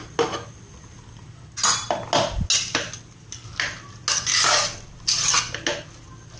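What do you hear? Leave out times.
Aluminium pressure cooker being opened with its pressure already released.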